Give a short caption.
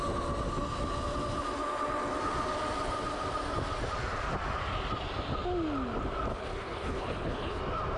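Electric hub motor whining while riding.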